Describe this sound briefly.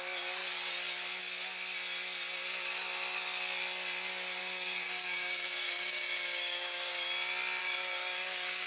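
Kubota compact tractor's diesel engine running steadily while its front loader is worked.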